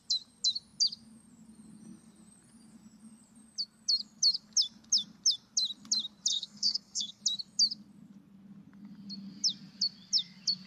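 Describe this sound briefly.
Common chiffchaff singing: four bouts of about ten quick, evenly spaced high notes, with pauses between them. A faint steady high tone runs under the later songs.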